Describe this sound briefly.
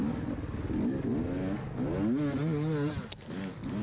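Off-road dirt bike engine, heard from the rider's own bike.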